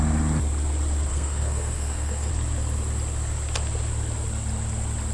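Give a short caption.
Steady high-pitched chorus of summer insects buzzing.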